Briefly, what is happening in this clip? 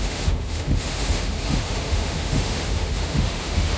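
Heavy rain on a car driving along a highway, heard from inside the cabin: a dense, steady hiss over a constant low rumble.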